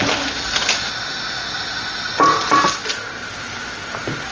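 Baking paper rustling and a heavy nonstick pan knocking as a lahmacun is laid into it on the hob, with one short metallic clatter about two and a half seconds in, over a faint steady hiss.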